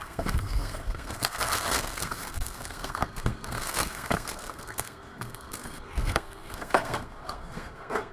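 Cardboard hobby box of foil trading-card packs being opened, the packs pulled out and stacked on the table: crinkling of foil wrappers with a run of light knocks and taps, over a faint steady hum.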